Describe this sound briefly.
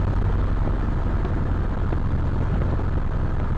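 Cub light plane's piston engine and propeller running while taxiing, heard from inside the cockpit.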